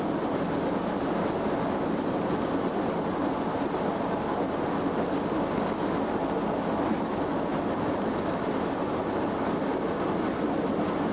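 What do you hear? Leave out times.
Cab of a Class 87 AC electric locomotive running at speed: a steady running noise of wheels on rail and traction equipment.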